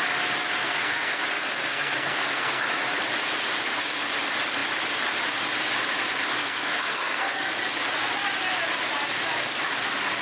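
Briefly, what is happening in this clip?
Food deep-frying in a large wok of hot oil: a steady, crackling sizzle.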